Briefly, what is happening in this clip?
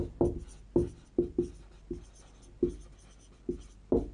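Dry-erase marker writing on a whiteboard: an irregular run of short taps and scrapes as letters are stroked out, each ringing briefly in the board.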